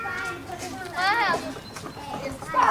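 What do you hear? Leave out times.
Children's voices calling and chattering in high, rising and falling tones.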